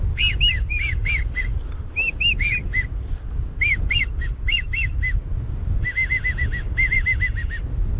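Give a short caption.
Whistled duck calls: short, arching whistle notes repeated in groups of three to six.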